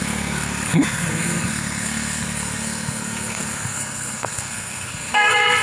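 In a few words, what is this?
horn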